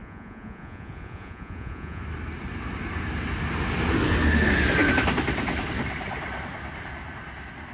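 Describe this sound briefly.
Electric passenger train passing through the station at speed without stopping.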